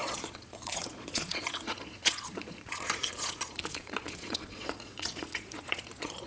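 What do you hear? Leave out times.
Close-miked chewing of a mouthful of pad thai noodles: wet, clicking mouth sounds.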